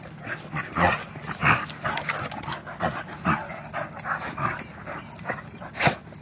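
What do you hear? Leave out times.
Several dogs play-fighting at close range, making short, irregular vocal noises as they wrestle.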